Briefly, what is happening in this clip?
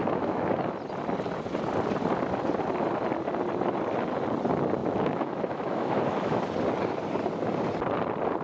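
Steady rush of a motorcycle on the move: wind and road noise blended with the engine running underneath.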